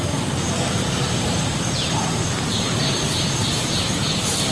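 Forest ambience of insects and birds: a steady high insect drone, a short falling call about two seconds in, then rapid, evenly repeated chirping from just under three seconds in, with a few faint clicks near the end.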